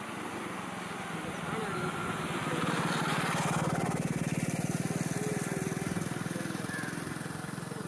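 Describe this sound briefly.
A motor vehicle passes by.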